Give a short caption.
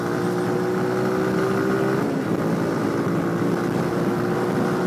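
Motorcycle engine accelerating through the gears.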